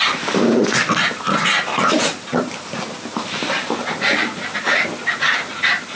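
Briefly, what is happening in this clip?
Two small dogs play-fighting, growling in short, irregular bouts.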